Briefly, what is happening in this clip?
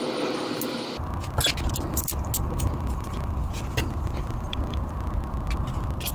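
A few faint, scattered clicks and small taps from handling a dimple lock cylinder as its plug is drawn out of the housing.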